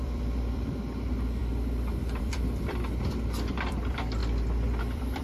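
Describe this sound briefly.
JCB 3DX backhoe loader's diesel engine running steadily as it digs.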